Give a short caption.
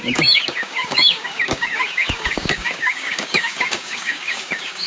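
A crate full of day-old chicks peeping continuously: many short, high chirps overlapping. Scattered clicks and knocks come from the plastic transport crate being handled and opened.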